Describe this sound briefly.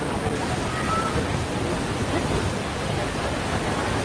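Steady hiss of outdoor background noise with faint, indistinct distant voices.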